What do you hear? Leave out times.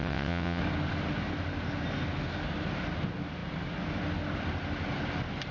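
Steady running noise of a stretch-film shredding line: shredder and belt conveyors carrying shredded plastic film.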